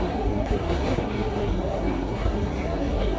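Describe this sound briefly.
Inside a New York City subway car on the A line, running between stations: a steady rumble of wheels on rail, with scattered clicks and ticks from the track and a thin, high, steady whine.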